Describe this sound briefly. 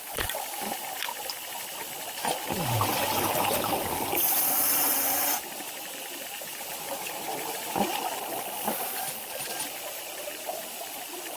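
Scuba regulator exhaust bubbles heard underwater.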